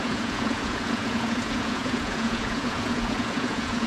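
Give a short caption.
Mountain valley stream flowing over rocks: a steady, even rush of water that does not let up.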